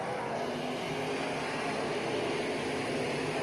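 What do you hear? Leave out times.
Several dirt-track race cars' engines running as the field circles the oval, a steady loud drone heard from the grandstand.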